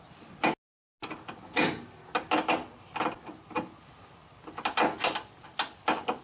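Hand tools clicking and clanking against metal parts in irregular sharp strokes, with a short break about half a second in.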